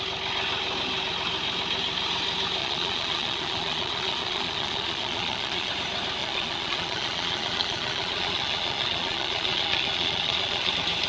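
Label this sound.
tractor engine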